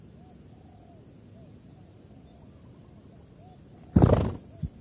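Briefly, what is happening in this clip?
Garden ambience: a steady high insect drone with many faint, short bird chirps.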